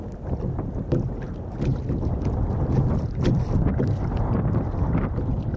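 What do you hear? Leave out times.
Wind buffeting the microphone over choppy sea, with small waves slapping and knocking irregularly against a kayak's hull.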